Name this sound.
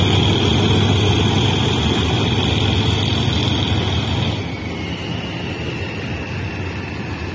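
diesel locomotive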